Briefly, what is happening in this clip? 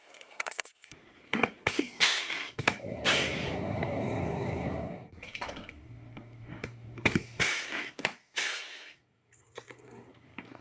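Leather seat cover being handled: rustling, creaking and crinkling as it is pressed, stretched and smoothed, with sharp clicks as upholstery pins are pushed in and moved.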